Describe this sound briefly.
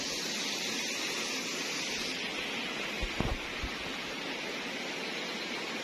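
Steady rush of flowing water.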